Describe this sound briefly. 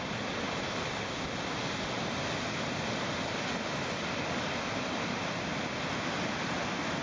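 Whitewater river in flood at very high water: the rapids make a loud, steady rush of churning water.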